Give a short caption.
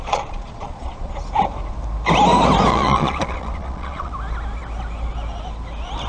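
Traxxas Stampede RC monster truck's motor whining, its pitch gliding up and down with the throttle, with the tyres churning through loose dirt.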